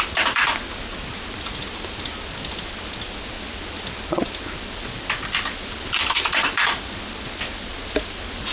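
Computer keyboard typing: a quick run of keystrokes at the start and another about five and a half to six and a half seconds in, with a few single key taps between.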